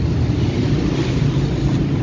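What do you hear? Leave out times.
Stick-welding arc from a Boss Arc 220 welder burning an electrode, a continuous crackling hiss.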